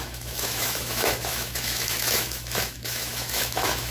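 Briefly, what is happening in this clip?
Plastic packing tape and wrapping crinkling as a taped parcel is pulled open by hand, with a plastic bag rustling inside.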